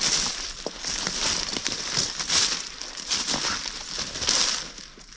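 Footsteps crunching through dry fallen leaves at a walking pace, a crackling crunch with each step.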